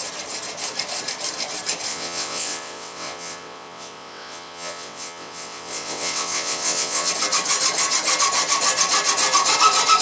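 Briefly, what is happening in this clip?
Hacksaw cutting through a white PVC water pipe in rapid back-and-forth strokes.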